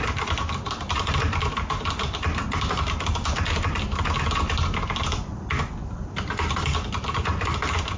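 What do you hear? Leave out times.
Fast, continuous touch typing on a compact mechanical keyboard with Cherry MX Brown switches, a quiet, rapid patter of key presses.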